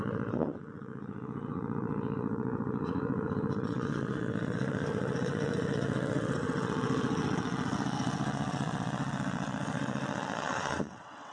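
Husqvarna zero-turn mower's engine running steadily at low throttle. The level dips briefly about half a second in and drops suddenly near the end.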